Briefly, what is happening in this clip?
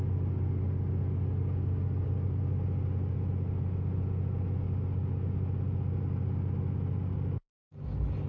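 Dodge Ram's 5.9 L Cummins turbo-diesel inline-six cruising at highway speed, heard from inside the cab as a steady low drone with tyre and road noise.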